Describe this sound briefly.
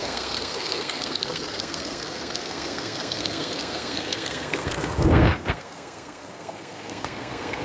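Shallow stream running over stones and pebbles, a steady rushing of water.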